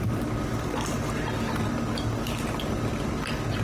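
Two people faintly biting and chewing slices of crisp-crusted pizza: scattered short crunching clicks over a low steady hum.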